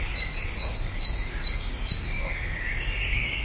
all the mornings of the ... - jun 21 2013 friday 04:26
Maribor, Slovenia, 21 June